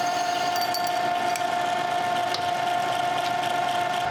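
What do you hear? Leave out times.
Metal lathe running while turning a small metal tube, with a steady whine of several tones.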